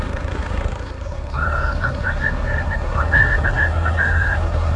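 Low, steady idling of a tractor engine. About one and a half seconds in, a high whistled tune of short stepped notes comes in over it.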